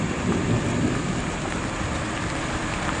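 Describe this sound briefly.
Construction-site ambience.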